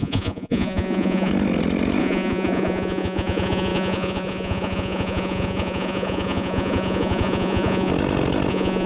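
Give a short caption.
Chainsaw running steadily, its pitch shifting slightly a few times.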